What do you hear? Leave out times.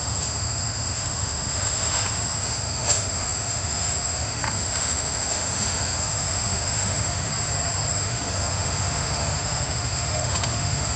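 Steady drone of forest insects, with two constant high-pitched tones over a haze of hiss. A steady low rumble runs beneath it, and a few faint clicks stand out.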